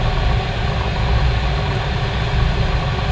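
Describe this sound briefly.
Steady flight-deck noise of an Airbus A321 in flight on final approach: an unbroken hum and rush, strongest low down.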